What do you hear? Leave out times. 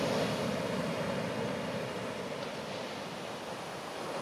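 Heavy shore-break waves crashing and washing up the beach, a continuous rushing roar that swells and eases several times as sets break.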